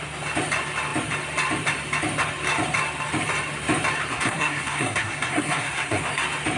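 Pneumatic aerosol can filling and crimping machine running: a steady hum under a rapid, regular clatter of knocks, about three a second, with air hissing throughout.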